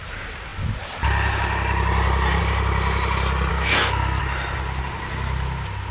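A vehicle engine running steadily, coming in suddenly about a second in as a low rumble with a faint steady hum above it.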